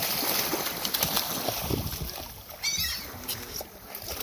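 Brown pelicans splashing and flapping their wings at the water's surface right by the boat, with heavy low buffeting on the microphone that is loudest about two seconds in. A short, wavering high call sounds about three seconds in.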